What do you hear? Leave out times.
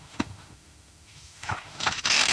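Paper pages of a spiral-bound notebook being turned and handled.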